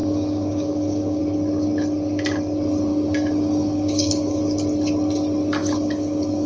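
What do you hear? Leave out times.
Soft wet squelches and light clicks of a lime half being squeezed by hand and a wooden spoon stirring blended cucumber juice in a plastic blender jug, over a steady hum.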